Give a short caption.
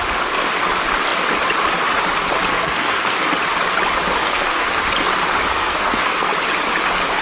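Shallow stream of water running over pebbles and rocks: a steady, even babble of flowing water.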